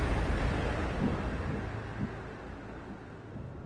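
A loud, deep rushing rumble that starts abruptly just before and fades away steadily over several seconds.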